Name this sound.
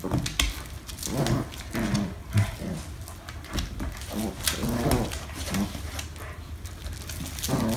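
dog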